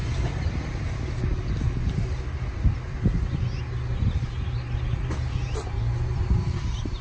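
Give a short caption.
Low, steady engine rumble of a widebody first-generation Toyota 86 sports coupe's flat-four as the car creeps forward at walking pace.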